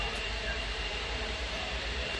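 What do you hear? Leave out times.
Steady low rumble and background chatter of a large indoor hall, with a faint steady high-pitched tone running through it.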